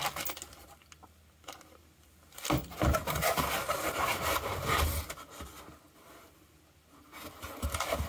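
Handling noise as tie rod ends and their cardboard boxes are moved about by hand: rubbing and scraping, with a sharp knock about two and a half seconds in and short quiet pauses between.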